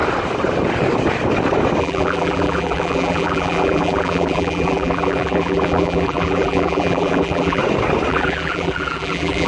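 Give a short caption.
Motorbike riding along a street with wind rushing over the microphone, its engine running under the wind noise along with the engines of nearby scooters and cars in traffic.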